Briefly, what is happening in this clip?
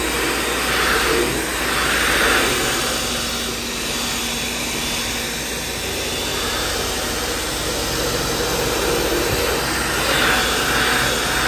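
Power drill spinning a round scrub brush against upholstery fabric: a steady whir with scrubbing noise.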